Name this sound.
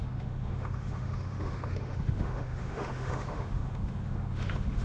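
engine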